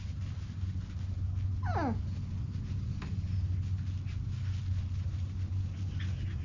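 An Alaskan Klee Kai puppy gives one short yelp that falls steeply in pitch, about one and a half seconds in, over a steady low hum.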